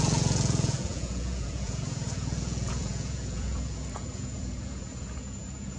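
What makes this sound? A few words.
engine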